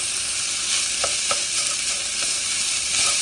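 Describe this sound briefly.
Garlic fried rice sizzling in a wok over medium-high heat as a spatula stirs and tosses it. Scattered scrapes and taps of the spatula against the pan sound over the steady sizzle.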